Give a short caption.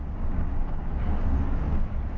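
Bus engine and road noise heard from inside the cab while cruising on a highway: a steady low drone with no distinct exhaust pops.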